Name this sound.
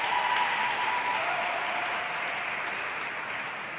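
crowd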